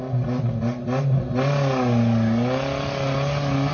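Maruti Suzuki Gypsy's engine working hard under load as it climbs a rocky slope, its pitch dipping and rising as the throttle is worked. From about one and a half seconds in, a rushing, scrabbling noise joins it as the tyres spin on loose rock.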